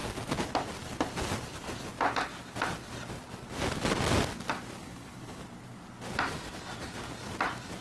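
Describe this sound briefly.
Chalk writing on a greenboard: irregular short taps and scratching strokes as words are written.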